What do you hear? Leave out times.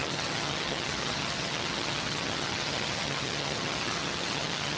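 Spice paste with chopped tomato sizzling in hot oil in a metal kadai while it is fried down, a steady, even hiss.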